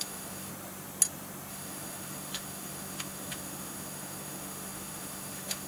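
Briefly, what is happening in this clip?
Steady low mechanical hum.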